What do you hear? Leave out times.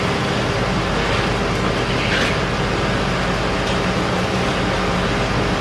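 A vehicle engine running steadily at low revs.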